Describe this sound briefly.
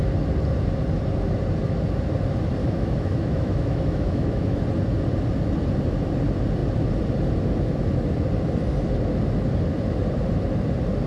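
Jet airliner cabin noise in flight on descent: a loud, steady rush of engine and airflow noise, with two steady hums running through it.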